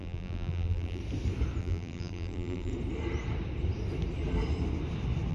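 British Rail Class 153 diesel multiple unit approaching, with a low rumble of engine and wheels on rail that grows gradually louder.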